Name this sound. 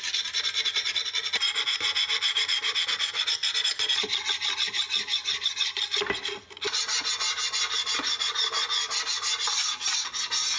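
scraping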